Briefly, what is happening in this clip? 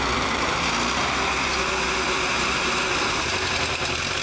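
Massey Ferguson 35 tractor engine running and being revved as the tractor is driven about close by, its pitch rising and falling again and again.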